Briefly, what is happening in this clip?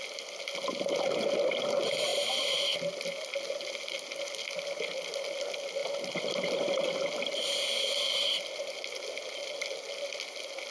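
Underwater recording of a scuba diver breathing through a regulator.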